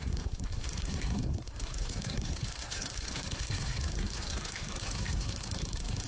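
Wind buffeting the microphone and tyre and road noise from a bicycle riding along a city street, with scattered small rattles and clicks.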